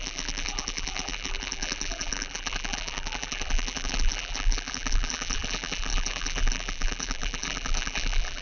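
Paintball markers firing in rapid strings, many shots a second, with a few louder shots standing out.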